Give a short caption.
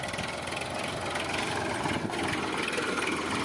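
Sonalika tractor's diesel engine running steadily.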